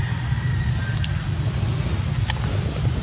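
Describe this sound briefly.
A steady, high-pitched chorus of insects, with a low steady rumble underneath.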